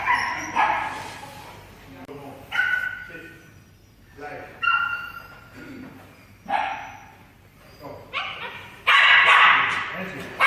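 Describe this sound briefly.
Small dog barking and yipping again and again in short high-pitched bursts while running an agility course.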